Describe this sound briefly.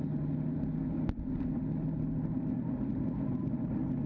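T-72 tank's V12 diesel engine running hard, heard from on the tank, its note wavering up and down.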